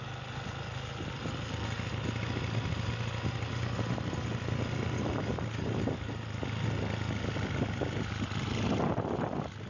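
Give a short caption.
Small motorcycle engine running steadily, mixed with rough, irregular noise.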